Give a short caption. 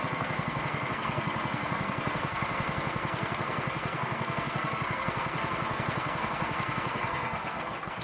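Portable bandsaw sawmill's gasoline engine running steadily with an even rapid pulse.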